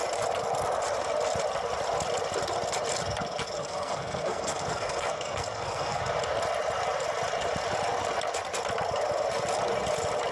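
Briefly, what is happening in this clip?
Roundhouse George live-steam garden-railway locomotive running with its train, heard from a wagon coupled close behind it: a steady quick mechanical chatter with many irregular clicks from the wheels on the track.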